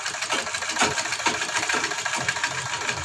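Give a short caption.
Domestic sewing machine running steadily with a rapid, even clatter as it stitches a fabric strip along a blouse's back neckline.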